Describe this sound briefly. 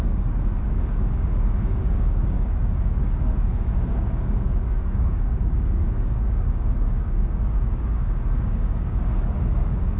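Car driving at highway speed: a steady, deep rumble of tyre and engine noise.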